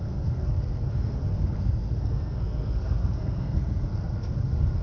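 Steady low rumble of engine and road noise inside a moving bus.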